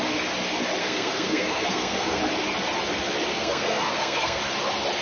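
Loud steady din of a stunt motorcycle engine running as it circles the wooden wall of a well-of-death arena.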